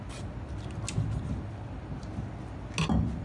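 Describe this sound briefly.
A knife working through a conger eel on a wooden board: short scraping rasps and scattered small taps, with three sharp knocks against the board.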